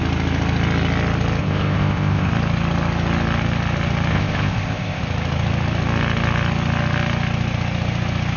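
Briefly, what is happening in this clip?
Piston aero engines of a replica SE5a and an Eastchurch Kitten biplane running steadily on the ground during an engine run-up, propellers turning.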